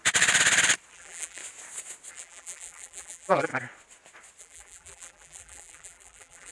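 Dry grass and brush rustling and scraping against a helmet-mounted camera as the player pushes through the field. A loud burst of noise comes about half a second in, lasting under a second, and a short cry from the player comes about three and a half seconds in.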